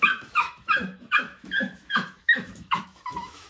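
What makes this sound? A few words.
dog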